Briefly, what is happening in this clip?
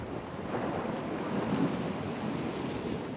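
Ocean surf washing onto the beach, with wind buffeting the microphone.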